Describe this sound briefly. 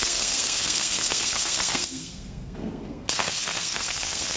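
Richpeace industrial tape binding sewing machine stitching binding tape onto the edge of a quilted pad, running steadily at high speed with a very fast, even needle rhythm.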